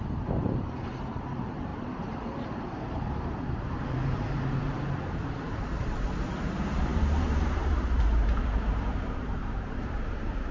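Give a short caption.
Town street traffic: cars and vans passing on the road, a steady low rumble of engines and tyres that swells and fades several times as vehicles go by.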